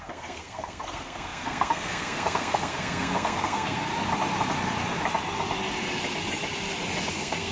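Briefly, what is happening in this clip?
A CrossCountry Voyager diesel multiple unit passing through without stopping: its underfloor diesel engines are running and its wheels clatter over the rails.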